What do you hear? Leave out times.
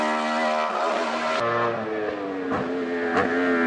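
Sport-prototype race car engines at high revs, rising and falling in pitch with quick gear shifts and hard braking as the cars climb a twisting hillclimb road.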